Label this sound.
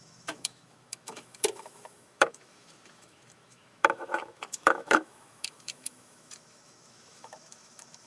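hand tools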